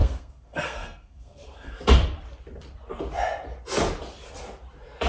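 Body-weight thuds of someone doing burpees on a floor, with hands and feet landing heavily about every two seconds and fainter knocks between the landings.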